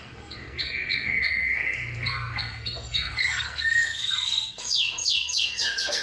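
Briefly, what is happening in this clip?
Caged white-rumped shamas calling and singing: a string of short whistled and harsher notes.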